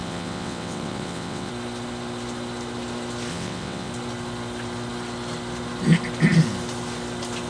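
Skutt Prodigy electric potter's wheel running with a steady hum while porcelain is shaped on it. A short voice sound twice, about six seconds in.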